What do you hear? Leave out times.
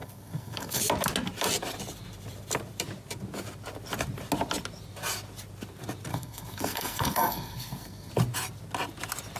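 Irregular metallic clicks, clinks and short rattles of hand tools and small parts being handled in a car's engine bay, with a ratcheting spanner used on the new coolant temperature sensor in the engine block.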